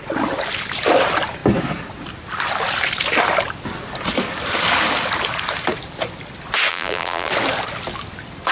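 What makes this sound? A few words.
pole splash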